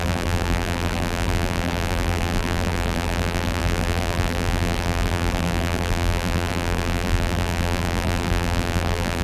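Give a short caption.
Steady, unbroken rushing of a waterfall, an even wash of noise with a deep low rumble and no changes.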